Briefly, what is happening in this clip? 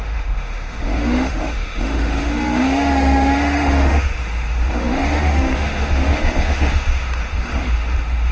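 KTM 300 two-stroke dirt bike engine revving up and down again and again as it is ridden hard, with clattering and knocks from the bike over rough ground.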